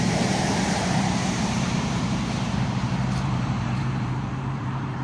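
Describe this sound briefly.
Road traffic running on a busy road: a steady rush of tyre and engine noise with a low engine hum.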